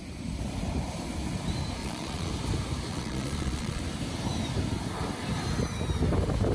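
Waves breaking and washing up a shingle beach, with wind buffeting the microphone; the surf grows louder near the end.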